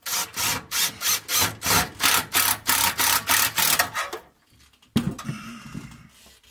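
Cordless impact driver driving a screw through the back of a steel cabinet into the wall, running in a rapid pulsing run of about four a second for about four seconds, then stopping. A single sharp knock follows about a second later.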